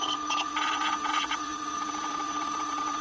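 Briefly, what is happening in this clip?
Small CNC router running.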